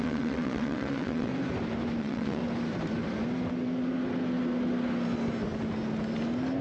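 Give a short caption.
Snowmobile engine running hard on a trail. Its pitch drops and climbs back several times as the throttle is eased and reapplied, over a steady rush of track and wind noise.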